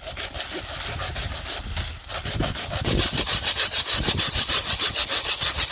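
Saw cutting through firewood, a rapid, even run of strokes that grows louder.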